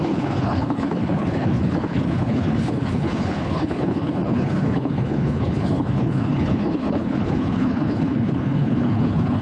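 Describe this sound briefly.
Loaded double-stack container well cars of a freight train rolling past close by: a steady heavy rumble, with wheels clicking over the rail joints and short high wheel squeals.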